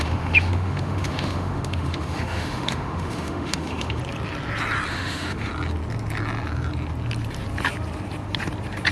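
A plastic bag crinkling and scraping as it is squeezed and pressed against a foam to-go box: an irregular scatter of small crackles and clicks.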